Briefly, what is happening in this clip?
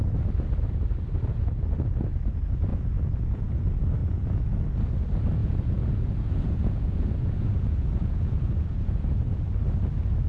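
Steady low rumble of a car on the move: road and wind noise buffeting the microphone.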